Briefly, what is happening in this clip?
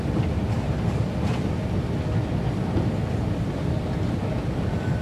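Escalator running steadily: a constant low rumble with a few faint clicks.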